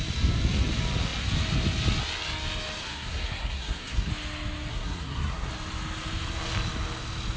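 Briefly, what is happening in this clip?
Electric RC helicopter (Blade Fusion 480 stretched to 550-size rotors) flying overhead: its motor and rotor whine rises and falls in pitch as it manoeuvres and passes.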